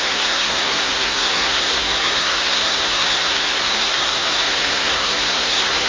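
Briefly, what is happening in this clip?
A tall tiered waterfall spilling down stepped rock ledges: a steady, even rush of falling water with no breaks or changes.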